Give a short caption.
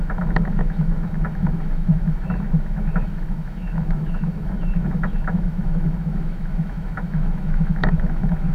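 Off-road vehicle driving slowly along a rutted dirt track, heard from a camera mounted on the vehicle: a steady low drone from the engine and running gear, with irregular knocks and rattles as it jolts over the ruts.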